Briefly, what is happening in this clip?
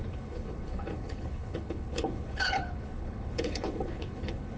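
Flat-blade screwdriver probing inside a rusty rear drum brake through the backing-plate adjuster window, feeling for the self-adjuster wheel: irregular light metal clicks and scrapes over a steady low rumble.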